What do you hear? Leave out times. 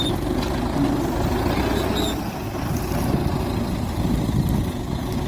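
Tractor diesel engine running steadily.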